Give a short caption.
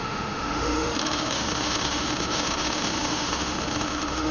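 A steady engine hum, like a big farm machine idling.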